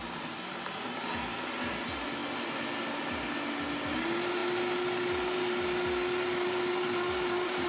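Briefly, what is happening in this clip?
Vitamix blender running on high, puréeing cooked carrots with stock and heavy cream.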